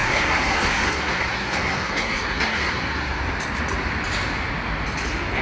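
Steady city street traffic noise, with a few faint footsteps on stone stairs and a brief louder swell near the end.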